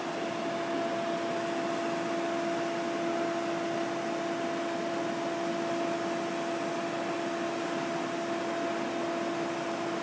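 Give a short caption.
Engine-driven fire equipment running steadily: a constant droning hum over an even hiss, with no change in speed.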